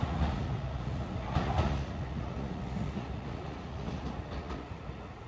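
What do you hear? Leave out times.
Shin-Keisei 8900 series electric train running on the line, a heavy rumble with wheels clicking over rail joints, fading steadily as the train moves away.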